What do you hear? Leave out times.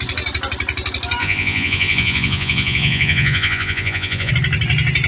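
Engine of a trailer-mounted irrigation water pump running steadily with a fast, even beat, over the rush of water splashing from its outlet pipe into a concrete tank.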